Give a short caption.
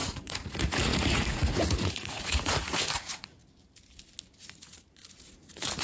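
Small plastic zip-lock bags filled with seed beads crinkling as they are picked up, handled and laid down, in three bursts with quieter pauses between.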